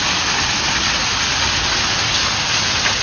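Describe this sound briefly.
Small artificial waterfall in a rockwork grotto, water falling steadily into a pond.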